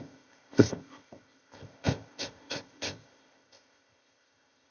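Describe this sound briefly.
Chef's knife cutting through onion and striking a wooden cutting board.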